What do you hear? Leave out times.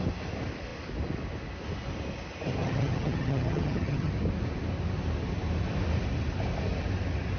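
Autorack freight cars rolling past close by: a steady rumble of steel wheels on the rails, with some clickety-clack.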